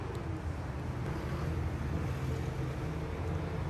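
Car engine and road noise, a steady low rumble.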